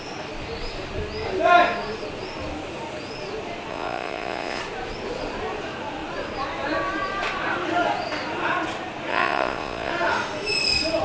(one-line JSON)
{"title": "Asher St, Acre, Israel - Alley in Acre", "date": "2018-05-03 11:25:00", "description": "Alley, Horse, Tourist, Hebrew, Arabic, English, birds", "latitude": "32.92", "longitude": "35.07", "altitude": "9", "timezone": "Asia/Jerusalem"}